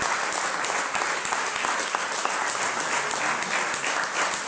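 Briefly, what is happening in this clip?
Audience applauding steadily, a dense, unbroken clapping of many hands.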